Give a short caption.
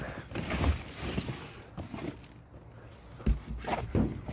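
Rummaging through trash bags and a cardboard box in a dumpster: plastic and cardboard rustling and scraping, broken by several thumps.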